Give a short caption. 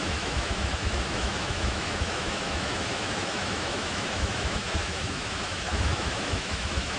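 Small waterfall rushing down a rocky creek cascade: a steady, even rush of water, with irregular low thumps now and then.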